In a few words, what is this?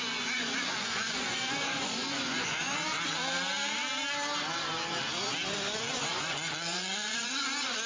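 RC car engine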